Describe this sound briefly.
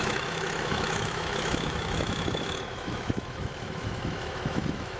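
CASE W20C wheel loader's diesel engine running while the bucket and loader arms are cycled to work the hydraulics.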